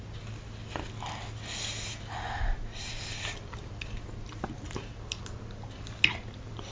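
Close-miked mouth sounds of a woman licking and sucking a lemon piece: short wet sucking bursts, then a few sharp lip and tongue clicks.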